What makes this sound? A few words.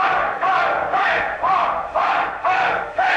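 crowd sample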